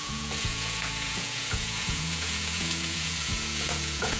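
Pork belly cubes frying in oil and their own rendering fat in a nonstick pan: a steady sizzle with a few sharp pops, the fat spattering as water cooks out of the meat.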